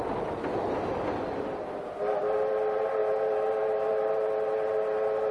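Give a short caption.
Running noise of Victorian Railways R class 4-6-4 steam locomotive R 707 heard in the cab.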